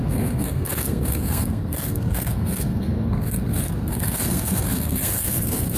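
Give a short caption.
A paper muffin wrapper crinkling and rustling in quick, irregular crackles as a fox squirrel tugs at it with its teeth and drags it off.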